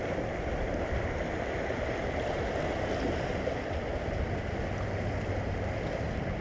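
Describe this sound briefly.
Seawater washing and lapping over a shallow rocky reef, a steady rushing wash of small waves.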